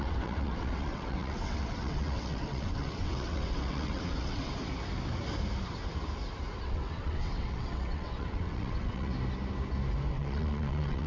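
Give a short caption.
City transit buses and street traffic running with a steady low rumble.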